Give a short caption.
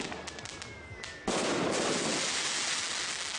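Aerial fireworks shells bursting.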